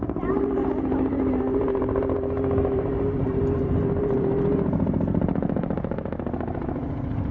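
The train's locomotive sounding one long, low warning blast of two steady notes, lasting about four seconds. Under it and after it runs a rapid, steady pulsing rumble.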